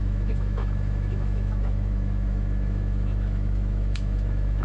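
Engine aboard a fishing boat running steadily with an even low hum. A single sharp click about four seconds in.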